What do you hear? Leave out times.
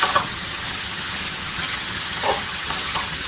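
Bok choy and fried tofu sizzling in a nonstick frying pan as a wooden spatula stirs them. Steady frying hiss with irregular light knocks and scrapes of the spatula against the pan.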